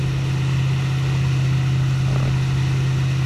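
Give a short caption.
Tow boat's engine running with a steady low drone, over the rushing hiss of wake water and spray around the surfboard.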